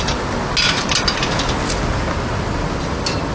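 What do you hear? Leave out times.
Footsteps of hikers on a rough mountain trail.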